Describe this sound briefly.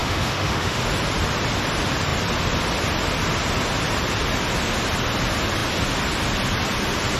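Waterfall pouring over rock into a pool: a steady rush of water.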